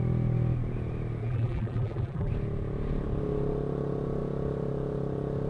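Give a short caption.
Honda CB150R's single-cylinder engine running at a steady speed while the bike is ridden, with road noise underneath.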